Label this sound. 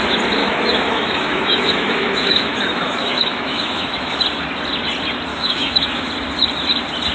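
birds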